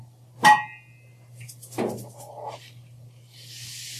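A single ringing note about a second in, struck or plucked, then a short clatter about two seconds in and a soft hiss near the end, all over a steady low hum.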